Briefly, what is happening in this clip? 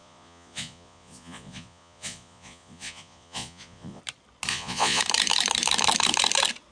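Sharp utility-knife blade scraped and tapped against a smartphone's glass screen in a scratch test: scattered short scratches and clicks.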